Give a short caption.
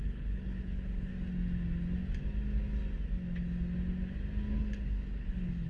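Straight-piped C4 Corvette V8 heard from inside the cabin, its exhaust note rising and falling with the throttle.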